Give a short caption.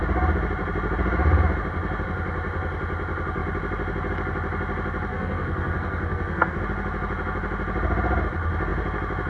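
Yamaha sport motorcycle's engine idling steadily, with a few light clicks.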